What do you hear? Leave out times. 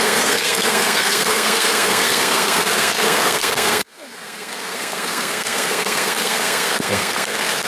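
A mass of honeybees buzzing steadily over their opened comb, with scattered clicks and crackles of the comb being handled.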